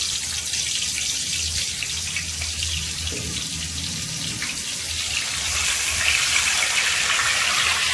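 Hot cooking oil sizzling in a kadai as pieces of marinated chicken are dropped in to fry. The sizzle grows louder about five and a half seconds in, over a steady low hum.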